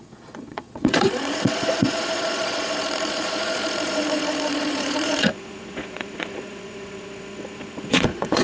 Sound effects > Objects / House appliances
Cassette Tape Player Sounds
Realistic CTR-70 tape recorder/player, recorded pressing various buttons and using various functions through a Shure sm7b going into an audient evo 4. minor compression and EQ was applied.